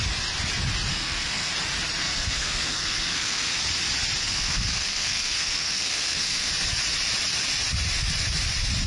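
Steady rushing and splashing of water cascading down a mountain stream and waterfall, with irregular low buffeting on the microphone, heaviest near the end.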